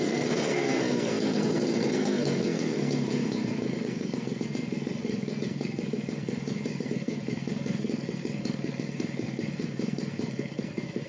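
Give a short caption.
1970 Fichtel & Sachs Stamo single-cylinder two-stroke stationary engine.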